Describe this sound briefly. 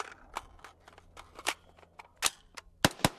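Cobalt Kinetics TEAM AR-15 rifle fired in single shots at an uneven pace, about half a dozen sharp reports.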